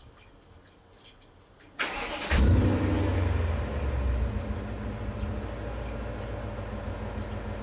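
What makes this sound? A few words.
car exhaust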